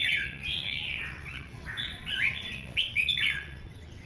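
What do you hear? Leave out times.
A caged songbird singing in short bursts of quick chirping phrases, repeated with brief pauses, over a low background rumble.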